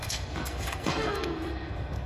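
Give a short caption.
Tennis rally: a tennis ball struck by rackets and bouncing on a hard court.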